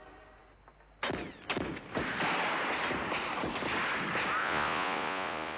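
Gunfire starting suddenly about a second in: a few separate shots, then a dense, continuous volley of many shots, with a short whistling whine about halfway through.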